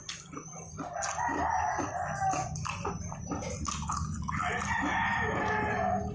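A rooster crowing twice in the background, each crow about a second and a half long, amid sharp crunching clicks of crispy fried chicken being bitten and chewed. A steady low hum runs underneath.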